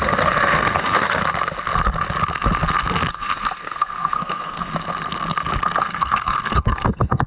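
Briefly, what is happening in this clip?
Heavy water spray pouring down and splashing onto a steel ship's deck, a loud steady rush with many small sharp knocks in it.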